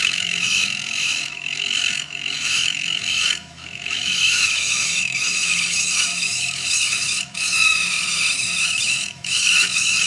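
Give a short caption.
A small rotary handpiece with a burr cutting into the bit of a metal key: a high, grinding whine that comes in long stretches broken by brief pauses.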